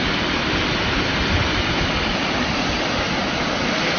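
Steady rushing of a waterfall and rocky stream, with a flickering low rumble of wind on the microphone.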